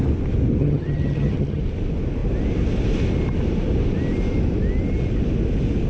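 Loud, steady wind buffeting the microphone in flight. Several short, faint whistle-like tones rise and level off, scattered through.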